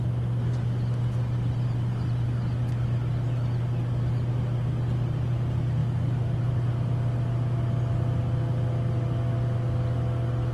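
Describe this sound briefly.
A steady low mechanical hum.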